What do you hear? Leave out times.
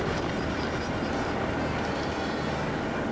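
Car driving along a road, heard from inside the cabin: steady engine and road noise with a continuous rattle and clatter.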